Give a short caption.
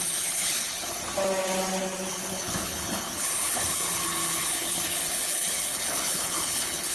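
Metal-chip conveyor feeding a hydraulic briquetting press, rattling and scraping steadily as the chips ride up its steel slats, with a machine hum underneath.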